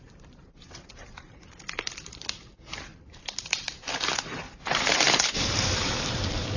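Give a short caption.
Hands pressing and squeezing textured slime, making crunchy crackling and popping.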